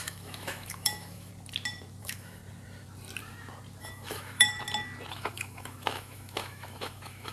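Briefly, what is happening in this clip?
Close-miked eating of noodles and meatballs: chewing and biting with many small wet mouth clicks over a steady low hum.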